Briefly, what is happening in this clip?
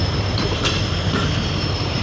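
Pakistan Railways HGMU-30 diesel-electric locomotive passing close by.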